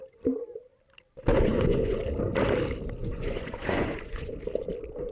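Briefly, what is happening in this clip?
Handling noise on the camera's microphone.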